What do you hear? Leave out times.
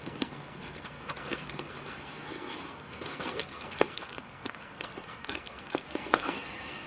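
Hands opening and handling a small cardboard box, with flaps scraping, light taps and the plastic wrapping inside rustling.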